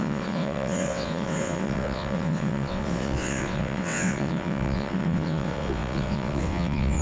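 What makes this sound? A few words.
crow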